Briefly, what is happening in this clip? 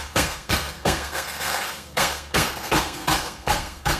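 A fist pounding a zip-top plastic bag of crackers on a kitchen counter, crushing them into crumbs.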